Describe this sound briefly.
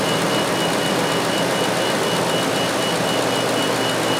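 Car engine running under the open hood and revved during an alternator charging test.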